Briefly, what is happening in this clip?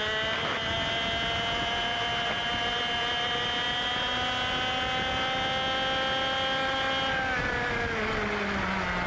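IAME X30 125cc two-stroke kart engine at racing speed, heard from on board: its pitch climbs steadily through each straight.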